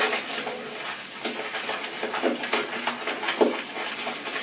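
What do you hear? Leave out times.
Shaving brush whisking soap into lather in a shaving bowl.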